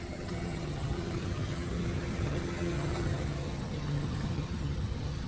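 Low rumble of a motor vehicle engine running out of sight, with a faint hum in it, over a steady hiss of rain on a wet street.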